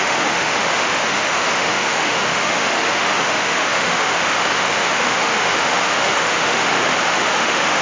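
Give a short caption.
Heavy rain pouring down steadily, splashing onto gravel and standing water: a loud, dense, even hiss with no let-up.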